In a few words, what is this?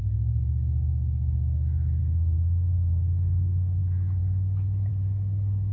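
hum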